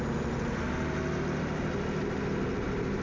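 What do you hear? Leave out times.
Massey Ferguson 399 tractor's six-cylinder diesel engine running steadily.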